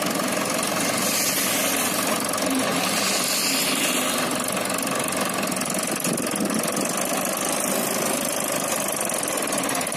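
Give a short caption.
Mahindra 575 DI tractor's diesel engine running under load while it pulls a fully loaded trolley over soft ground.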